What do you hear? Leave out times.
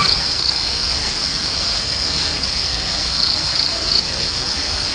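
Crickets trilling steadily in a high, even drone.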